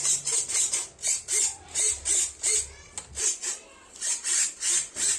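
Rhythmic scraping or rasping strokes, about four a second, pausing briefly about three seconds in and then going on.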